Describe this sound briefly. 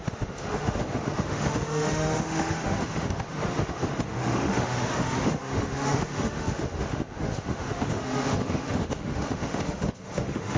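Inside the cabin of a 1995 Neon ACR race car at speed: its four-cylinder engine note climbs in pitch again and again as it pulls through the gears, dropping back between, over loud road and wind noise.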